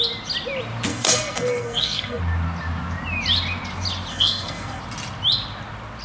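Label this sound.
arrow impact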